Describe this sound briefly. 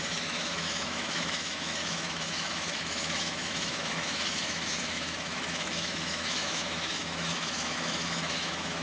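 A Super Puma-family twin-turbine helicopter running on the ground with its rotors turning. A steady, loud rush of turbine and rotor noise with a high whine over it, holding even throughout.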